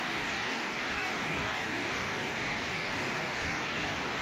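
Floodwater rushing and churning across a warehouse floor in a loud, steady roar of water noise.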